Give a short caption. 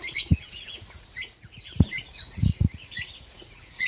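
Short, high peeping and chirping calls of small birds, repeated throughout.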